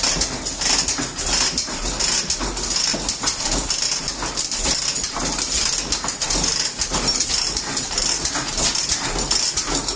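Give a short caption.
Antique stationary gas engines running together, their exhaust and ignition firing in a quick, even rhythm of beats over a steady hiss.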